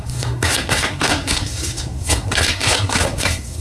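Hands shuffling a deck of oracle cards: a quick, irregular series of papery card flicks and slaps.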